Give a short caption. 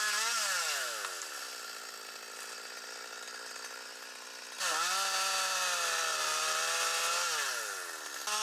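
Stihl MS 200T top-handle two-stroke chainsaw revving to full throttle in bursts, its pitch sagging under load as it cuts deadwood, and dropping back to a lower idle between.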